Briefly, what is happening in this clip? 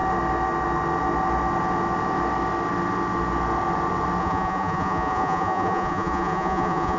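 Mazak Integrex mill-turn CNC machine turning a part under flood coolant.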